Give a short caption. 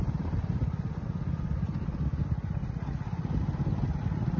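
A motorcycle engine running steadily at low speed, a low, evenly pulsing rumble.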